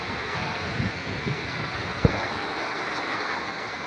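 Typhoon wind and heavy rain: a steady rush of rain with an uneven low rumble of gusts. A single thump about two seconds in.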